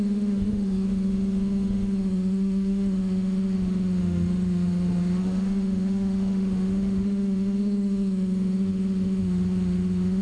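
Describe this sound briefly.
A hovering drone's electric motors and propellers hum steadily, picked up by the drone's own camera. The pitch wavers slightly and dips now and then as the drone holds position.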